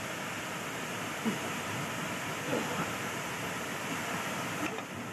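A tall waterfall pouring into a rock plunge pool: a steady rush of falling water.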